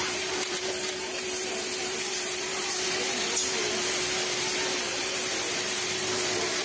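Steady motor hum of a Yamato industrial flatlock sewing machine and the sewing floor around it, with one even tone held throughout.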